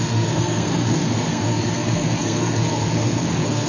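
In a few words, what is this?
kitchen noise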